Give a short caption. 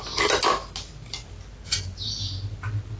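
Light metallic clicks on a workbench.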